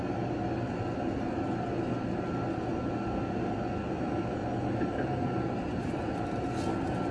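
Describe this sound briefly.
Steady rumble of an airliner flight simulator's cockpit sound, the simulated engine and airflow noise of a climb, with a faint steady tone, scattered small clicks and low talk in the background.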